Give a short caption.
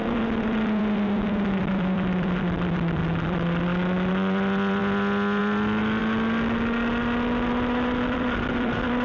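Honda CBR600 inline-four engine at racing speed.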